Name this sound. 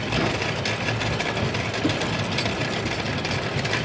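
anchor chain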